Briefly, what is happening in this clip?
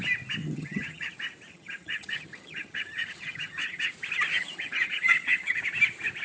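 Ducklings peeping.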